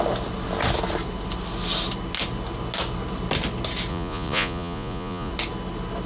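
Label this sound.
card top loaders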